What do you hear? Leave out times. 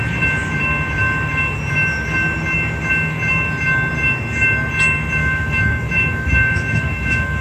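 Railroad grade-crossing warning bell ringing continuously, steady high tones over a low rumble: the crossing is activated for an approaching train.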